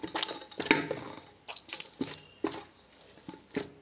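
Oiled maida dough being kneaded by hand in a stainless-steel bowl: irregular wet squelches and slaps, a few each second.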